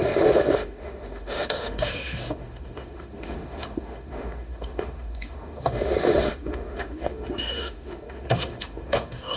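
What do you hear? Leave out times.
A person eating ramen noodles.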